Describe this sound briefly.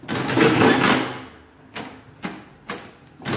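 Victor manual adding machine in use: several short sharp clicks as number keys are pressed.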